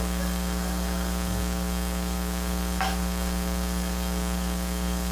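Steady electrical mains hum and buzz from an amplified stage sound system, with a faint knock about two and a half seconds in.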